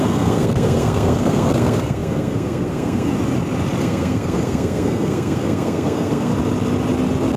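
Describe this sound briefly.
Honda CBR250R's single-cylinder engine pulling away.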